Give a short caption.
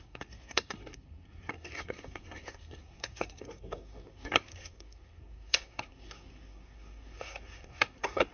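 Irregular sharp clicks and light taps of hand tools working at the cracked screen of an iPad Pro 11.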